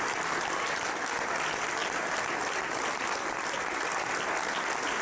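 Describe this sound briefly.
Audience applauding: dense, steady clapping that holds at the same level throughout.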